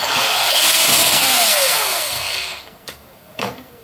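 A motor whirs loudly, then winds down over about two seconds, its pitch falling steadily.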